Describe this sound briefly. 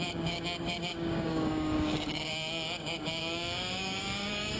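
IAME Reedster KF1 125 cc two-stroke kart engine running at racing speed.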